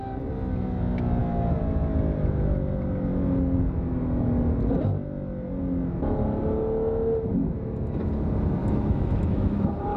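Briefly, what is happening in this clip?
Ferrari 812 Superfast's straight-piped 6.5-litre V12 heard from inside the cabin, revving up and down through the gears. Its pitch drops and climbs repeatedly.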